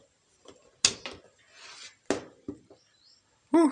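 About four sharp plastic clicks and knocks, the first about a second in: a mains plug being pulled out of a power strip and its leads handled on a workbench.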